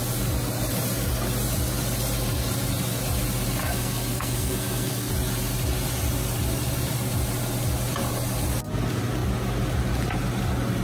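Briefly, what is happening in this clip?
Seasoned shrimp sizzling in olive oil in a skillet over medium-high heat, lightly sautéed and stirred with a wooden spatula that clicks against the pan now and then.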